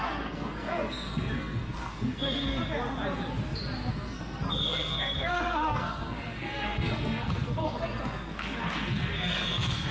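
Volleyball gym ambience: many voices calling and chattering, balls thumping on the hardwood court, and several short high squeaks, typical of sneakers on the court floor.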